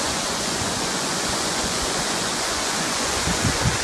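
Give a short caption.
Wind in birch and pine treetops: a steady, even rustling hiss of leaves and branches.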